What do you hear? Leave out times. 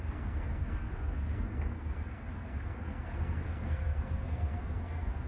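Scania DC09 five-cylinder diesel engine of a Scania K250UB midibus running steadily while the bus drives, heard from inside the passenger cabin as an even low rumble.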